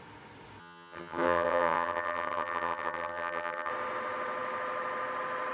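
TOS SN-71B universal lathe's geared headstock starting up about half a second in, then running with a steady, loud whine of several pitches from the spindle and gears.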